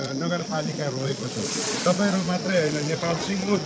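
A man's voice speaking over a steady background hiss.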